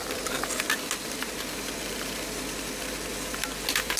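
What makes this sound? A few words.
laptop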